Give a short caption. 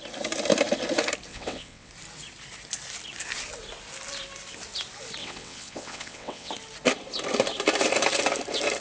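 Leaves and branches rustling in bursts as a boy moves about in a tree, with scattered snaps and clicks and faint children's voices.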